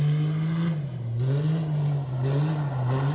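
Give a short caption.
Diesel Dodge Ram pickup, built to over 1400 horsepower, lapping a dirt oval with its engine revving up and down again and again.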